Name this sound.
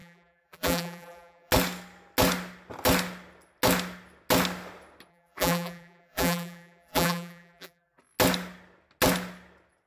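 pistol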